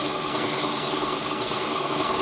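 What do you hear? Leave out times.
Spray gun spraying the pearl mid-coat of a tri-coat pearl white: a steady, loud hiss of atomizing air with a steady hum beneath.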